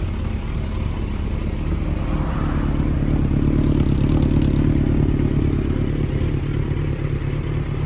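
Suzuki GSX1400's inline-four engine running at idle through a KLAZE aftermarket full exhaust system, with a steady low pulse. It swells louder for a couple of seconds about midway, then settles again.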